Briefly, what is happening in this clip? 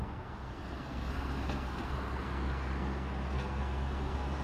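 Loaded Western Star logging trucks' diesel engines and tyres passing on a highway with other traffic.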